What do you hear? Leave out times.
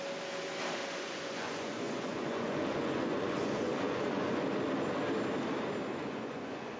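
Footwear factory floor noise.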